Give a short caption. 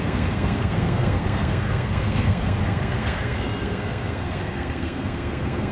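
Double-stack intermodal container well cars rolling past at speed: a steady rumble of steel wheels on rail with repeated clicking and a faint wavering ringing whine.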